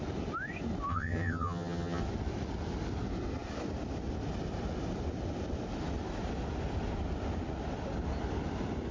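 Surf breaking on a sandy beach, with wind on the microphone, as a steady rushing noise. About half a second in, someone gives a two-note whistle: a short rising note, then a longer one that rises and falls, like a wolf whistle.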